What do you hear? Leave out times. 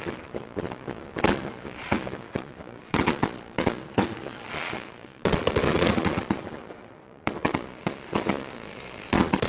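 Aerial fireworks going off: a near-continuous barrage of sharp bangs and crackles.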